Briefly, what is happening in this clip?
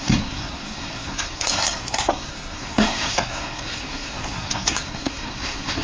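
A book being handled on a table: pages turned and pressed flat.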